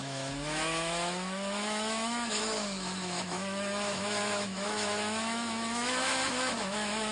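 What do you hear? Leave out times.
A small race car's engine heard from inside the cabin, revving hard through a slalom.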